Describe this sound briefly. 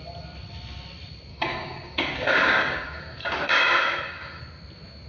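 Plate knocked and scraped across a tile floor: a few sharp clatters that trail off.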